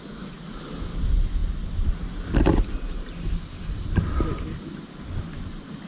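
Low, uneven rumble of wind on the microphone, with a loud thump about two seconds in and a smaller one about three and a half seconds in.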